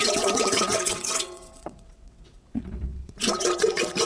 Sound effects > Objects / House appliances
pouring water from plastic bottle in metal container
Pouring down a lot of water from a plastic PET bottle into an old metal kettle. Recorded with Zoom H2.
metal, container, water, pouring, liquid